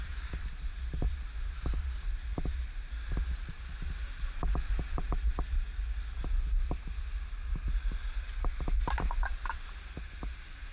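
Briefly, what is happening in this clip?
Riding noise picked up by a helmet-mounted GoPro on a moving bicycle: a steady low rumble of wind and road, with frequent sharp clicks and rattles.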